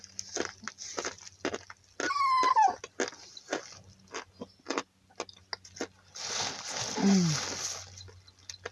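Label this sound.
chewing, dog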